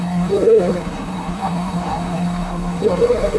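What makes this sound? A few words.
brushless motor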